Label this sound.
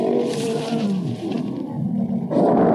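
lion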